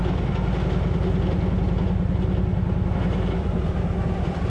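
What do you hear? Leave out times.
Harley-Davidson Panhead V-twin engine running as the motorcycle is ridden along a road. The carburettor has been newly adjusted. The engine note rises and falls a few times as the throttle opens and closes.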